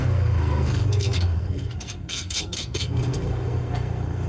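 A string of sharp metallic clicks and ticks as a small metal clamp is worked onto the wire stay of a motorcycle front fender, most of them between about two and three seconds in. Under them runs a steady low rumble.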